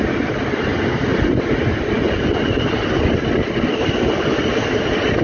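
South Western Railway Desiro electric multiple-unit train running past over pointwork: a steady rumble of wheels on rail, with brief faint high squeaks from the wheels about three and a half and four and a half seconds in.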